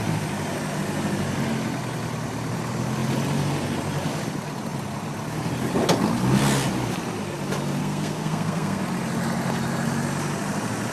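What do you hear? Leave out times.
Engine of a tube-frame rock-crawling buggy, heard from on board, running at low speed and rising and falling with the throttle as it crawls over boulders, with a few sharp knocks along the way.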